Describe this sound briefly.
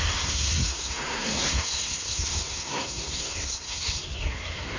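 Water from a garden hose hissing and spattering as potted seeds are watered, with wind rumbling on the microphone.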